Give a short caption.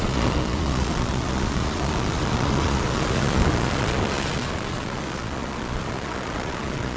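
Ocean surf breaking and washing over a rocky reef shoreline, a steady rushing that swells and eases with the waves, with wind buffeting the microphone.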